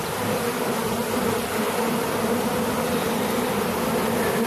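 Swarm of Carniolan honeybees from a newly installed package buzzing over the open hive's frames: a steady hum of many bees.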